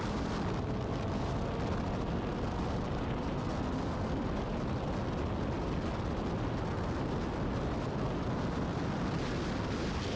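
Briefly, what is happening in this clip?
Motorcycle riding at speed, with loud, steady wind rushing over the microphone. Underneath it the engine note runs faintly, rising in pitch now and then as the revs climb.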